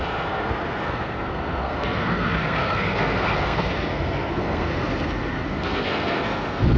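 Jet airliners on final approach to land: a steady rushing engine noise, with a faint high whine over a couple of seconds partway through and a brief low thud near the end.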